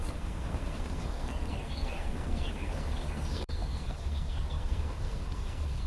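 Wind on the microphone, a steady low rumble, with small birds chirping now and then.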